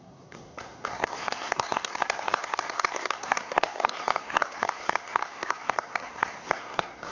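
Audience applauding: the clapping starts about half a second in, builds quickly, and dies away just before the end.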